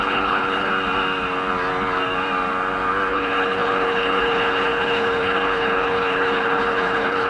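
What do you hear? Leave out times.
Small 50 cc two-stroke moped engine held at high, nearly steady revs under racing load, heard close up from the rider's helmet, with a slight wavering in pitch as the throttle and ground change.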